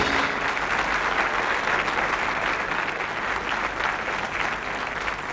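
Audience applauding, starting as the orchestra's final chord ends and slowly easing off.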